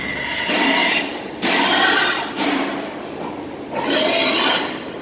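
Pigs squealing in a crated sow barn: three loud squeals of about a second each, near the start, about one and a half seconds in and about three and a half seconds in.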